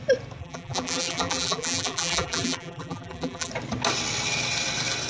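Rotary dial of a vintage wall telephone spinning back, giving a quick run of clicks, about ten a second, for under two seconds; later a steady whirring noise of a little over a second as the dial turns again.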